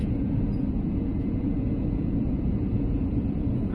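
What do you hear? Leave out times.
Steady low cabin rumble of an Airbus A320neo airliner, with its Pratt & Whitney geared turbofan engines and the airflow, on descent for landing.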